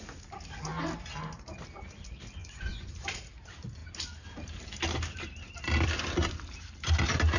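A wooden stick stirring and poking the burning charcoal at the bottom of a tandoor. It comes in loud, rough crunching and scraping bursts starting about six seconds in.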